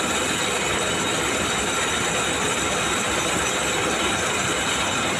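Textile mill machinery running: a loud, steady, dense mechanical clatter.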